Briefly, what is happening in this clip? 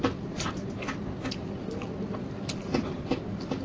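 Close-up chewing of a fried pakora, a hot dalle chilli fritter: irregular crisp crunches and wet mouth clicks over a faint steady hum.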